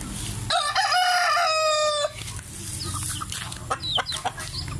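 A native rooster crowing once: a stepped crow about a second and a half long, starting under a second in. Chickens follow with shorter, softer calls.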